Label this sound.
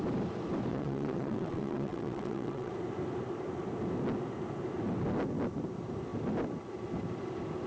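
car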